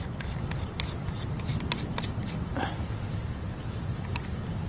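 Light clicks and rubbing as a plastic smartphone adapter is handled and fitted onto a riflescope's eyepiece, over a low steady background rumble.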